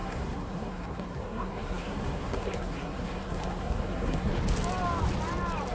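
Steady low rumble of storm wind with a constant low hum, and a faint voice briefly near the end.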